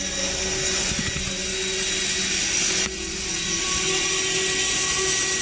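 Boeing CH-47 Chinook's turbine engines and twin rotors running, heard close up from its cargo cabin: a dense roar with a steady high whine over it. The sound shifts abruptly about three seconds in.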